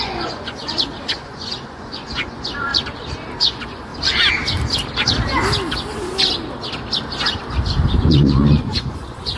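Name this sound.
birds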